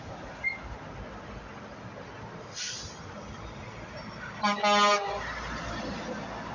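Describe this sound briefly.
Semi-truck traffic running past.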